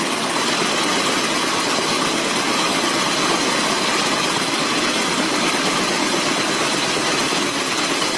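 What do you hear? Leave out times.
Kaman K-MAX helicopter's turboshaft engine and intermeshing twin rotors running steadily on the ground, a steady high whine over a dense rush of engine and rotor noise.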